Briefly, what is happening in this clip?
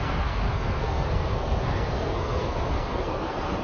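Steady rushing wash of ocean surf mixed with wind.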